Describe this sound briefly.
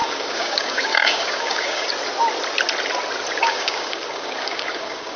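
Mute swan giving scattered short calls, with a few sharper, louder sounds standing out, over a steady background hiss.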